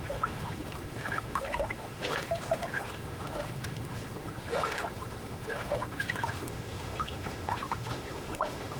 The Eure river and the small stream, the Guéreau river. Recorded at night as there's very very very much planes in Maintenon. It was extremely hard to record.